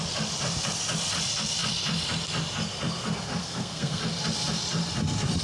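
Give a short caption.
LMS 'Jinty' 0-6-0 tank locomotive working hard under steam: a steady rhythm of exhaust chuffs over a continuous hiss of steam, getting louder as the engine draws near and passes with its coaches.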